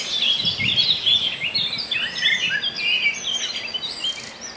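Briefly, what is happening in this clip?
Many songbirds singing at once, a dense chorus of overlapping chirps and trills, with a faint steady low hum underneath.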